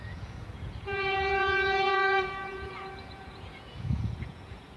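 Horn of an approaching Renfe class 253 locomotive, one steady single-note blast of about a second and a half starting about a second in, followed by a fading echo.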